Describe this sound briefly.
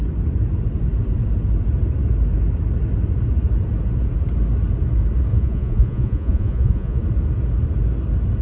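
Steady low rumble of cabin noise inside a Boeing 717 airliner in flight: airflow over the fuselage and its two rear-mounted Rolls-Royce BR715 turbofans running.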